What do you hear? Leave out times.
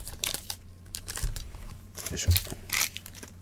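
Foil trading-card pack wrappers being torn open one after another and the cards handled, in irregular bursts of tearing and crinkling. A low steady hum runs underneath.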